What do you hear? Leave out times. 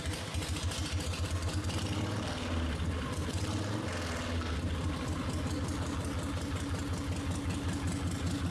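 Stroked 74 cubic inch Harley-Davidson V-twin running through Chattanooga Scrambler twin-stack exhaust pipes.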